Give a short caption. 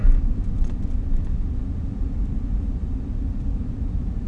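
Car driving slowly in traffic, heard inside the cabin: a steady low rumble of engine and tyre noise.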